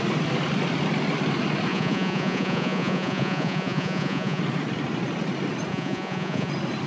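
Heavy emergency-service truck's diesel engine running at a standstill: a steady, even rumble.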